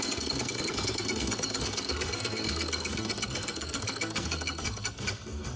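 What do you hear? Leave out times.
Alcohol-fired model steam engine running under steam.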